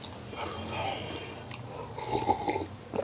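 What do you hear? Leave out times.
A man breathing out hard and gasping, his mouth burning from eating raw green chillies, in several loud breathy huffs.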